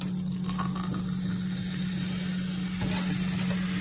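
Vinegar poured onto bicarbonate of soda in a plastic cup, with a few light clicks in the first second, then the mixture fizzing with a steady hiss that grows a little as the foam rises. A steady low hum runs underneath.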